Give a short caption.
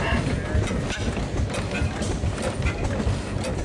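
1902 Lambert hit-and-miss engine running, its mechanical valves and valve gear clicking and knocking in a steady, even clatter.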